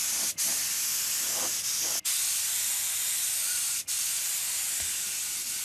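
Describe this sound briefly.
Compressed-air paint spray gun with a cup beneath it, spraying with a loud, steady hiss.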